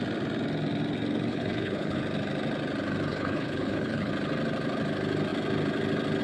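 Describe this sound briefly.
Sewing machine running steadily while stitching free-motion embroidery on fabric held in a hoop.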